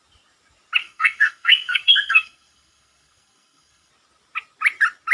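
A bulbul (Malay merbah lekir) singing two short bursts of rapid, quick-changing notes, one about half a second in and one near the end.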